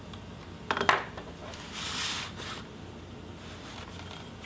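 Handling of a laptop display assembly on a work table: a couple of sharp clicks about a second in, then a short sliding rub as the assembly is pushed across the table surface.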